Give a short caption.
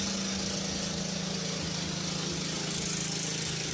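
Engine of a large passenger boat running at a steady speed, a constant loud drone.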